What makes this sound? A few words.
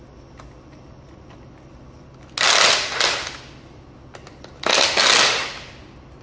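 impact driver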